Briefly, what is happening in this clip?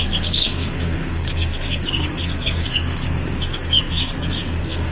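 Baby chicks peeping.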